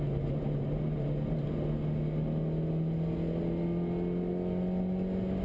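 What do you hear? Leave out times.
Race car's engine heard from inside the cockpit, running hard under load, its pitch creeping slowly upward.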